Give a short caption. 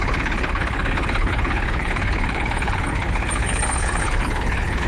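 Diesel engines of a Massey Ferguson 241 DI tractor and a JCB backhoe loader running steadily.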